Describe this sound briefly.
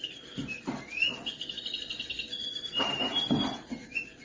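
A small bird chirping rapidly and repeatedly in short high calls. A few soft knocks or rustles come through.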